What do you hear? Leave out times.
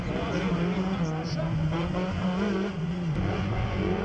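Slalom race cars' engines revving hard and dropping back again and again as they accelerate and brake through the cones.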